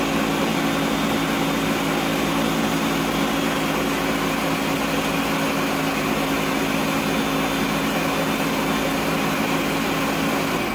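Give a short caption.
Ninja countertop blender running at high speed, blending herbs and water into a green puree: a loud, steady motor whir that starts abruptly.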